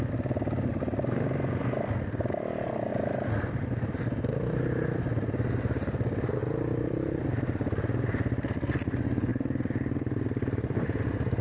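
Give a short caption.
Enduro dirt bike's single-cylinder four-stroke engine running at low to mid revs through tight woods, its note rising and falling as the throttle is worked.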